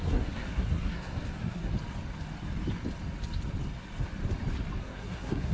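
Wind buffeting the microphone, an uneven low rumble, with the hiss of wind and sea behind it.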